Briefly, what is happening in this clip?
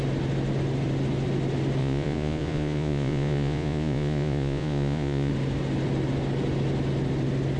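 Robinson R44 helicopter in flight at steady climb power, heard inside the cockpit: an even engine-and-rotor drone with a strong low hum that holds without change.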